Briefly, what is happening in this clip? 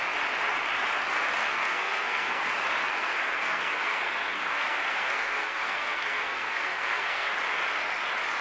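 Audience applause.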